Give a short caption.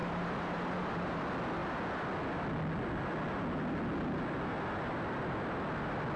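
Electric motor and propeller of a ParkZone F4U Corsair RC plane, heard through a camera mounted on the plane in flight: a loud, steady drone over heavy wind rush.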